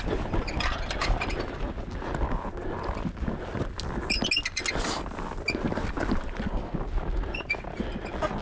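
Boots stepping and scuffing on rock while a hand works a steel cable handline on a steep scramble, with a cluster of sharp clicks about halfway through.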